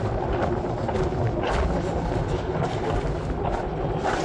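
Mountain coaster sled running fast down its steel rail track: a steady low rumble of the wheels on the rails, with one sharp knock about one and a half seconds in.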